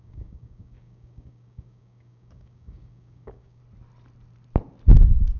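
Steady low electrical hum on the microphone with faint rustles. About four and a half seconds in comes a sharp click, then a loud, low thump.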